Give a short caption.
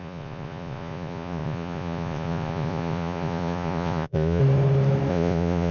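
City street traffic in a series of abrupt cuts: motor vehicles running and passing. In one stretch an engine hums steadily, and later a large vehicle passes close by with a loud rush of engine and tyre noise.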